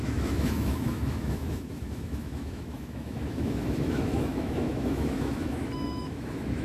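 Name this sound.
freight train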